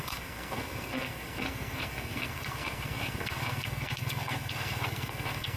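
A crisp bite into a fresh cucumber slice, then close-up chewing with scattered crunches and mouth clicks, over a steady low hum.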